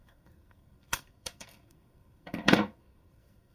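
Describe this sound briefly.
An old pair of scissors snipping off a corner of thin brass sheet, giving a few sharp clicks.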